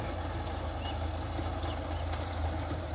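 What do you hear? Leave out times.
John Deere combine harvester running steadily with a constant low engine hum.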